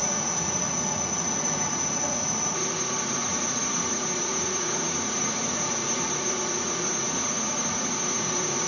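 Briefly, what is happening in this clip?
Wabeco D6000 lathe running under its three-phase motor, fed by a frequency inverter and driving the spindle through belts and the countershaft: a steady machine hum with a high steady whine on top.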